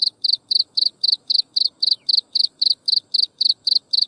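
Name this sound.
insect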